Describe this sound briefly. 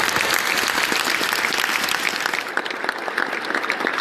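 Audience applauding in a concert hall: many hands clapping together in a dense, steady ovation.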